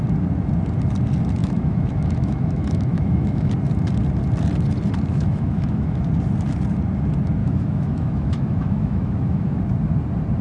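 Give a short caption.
Steady, loud cabin drone inside a Boeing 747-400 airliner, with scattered faint clicks and rustles of paper and magazine pages being handled and turned.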